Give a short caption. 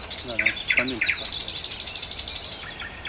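Songbirds singing: scattered short chirps.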